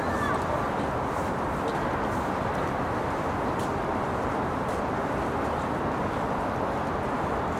Near Leninsky Prospekt metro station. You can hear cars driving on wet asphalt, people walking, it's snowing. Warm winter. Day.
4 February 2020, 15:41